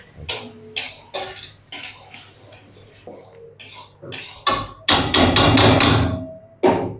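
Metal spatula knocking and scraping against a steel wok as chicken is stirred in a paste: scattered clinks at first, then a quick run of clanks about four and a half seconds in.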